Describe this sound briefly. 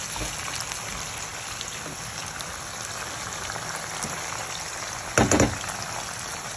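Green chili peppers frying in oil in a pan: a steady sizzle, with scattered sharp clicks and knocks.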